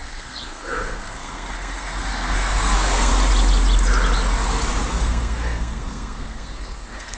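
A car passing close by on a narrow lane, its engine and tyre noise swelling to a peak about halfway through and then fading, heard over a low rumble on the head-mounted camera's microphone.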